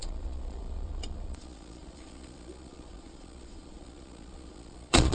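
Stuck Jeep Wrangler's engine running steadily, then switched off about a second in. About four and a half seconds in, a door slams shut once, loudly.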